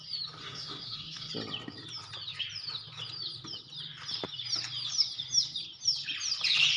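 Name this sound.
birds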